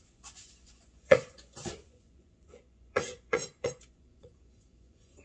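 Kitchen knife cutting through a mango and knocking on a wooden cutting board: five sharp knocks, the last three in quick succession, with a few lighter taps between.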